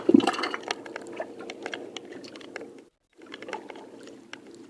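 Quick, irregular clicks and light crackling of hands handling gear on a small wooden boat, over a low steady hum; the sound cuts out briefly about three seconds in.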